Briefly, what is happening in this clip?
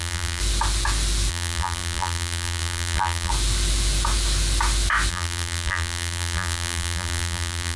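Chalk writing on a blackboard: faint, irregular short taps and ticks as each stroke of the letters is made.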